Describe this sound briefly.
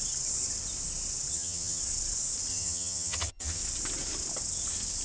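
Dogs' paws scuffling and crunching on loose gravel as they tug and wrestle over a bra, with scattered crunches over a steady high hiss.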